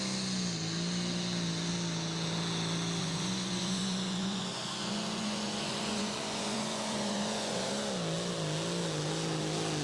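John Deere 8110 light pro stock pulling tractor's turbocharged 466-cubic-inch diesel running flat out under the load of the sled, with a high turbo whistle above it. The engine pitch sags about half a second in, climbs back around the middle, then wavers and falls as the tractor bogs down toward the end of the pull. Near the end it drops off suddenly as the throttle comes off.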